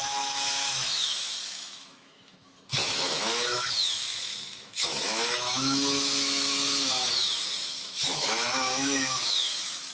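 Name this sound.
hammer drill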